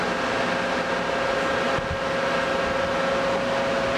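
A machine running steadily in the background: a constant drone with an unchanging whine, and a light knock about two seconds in.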